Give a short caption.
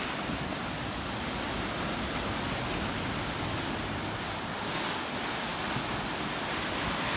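Small surf breaking and washing up the beach: a steady hiss of foam, swelling briefly several times as waves break, with wind buffeting the microphone.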